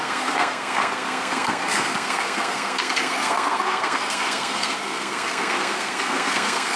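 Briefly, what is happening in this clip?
Volvo EC 700B HR demolition excavator's diesel engine working steadily under hydraulic load while its Mantovanibenne CR 80R concrete shear crushes very hard, steel-reinforced concrete, with cracking and crunching of breaking concrete and falling rubble.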